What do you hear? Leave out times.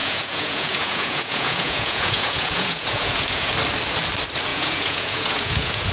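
Steady rain hiss.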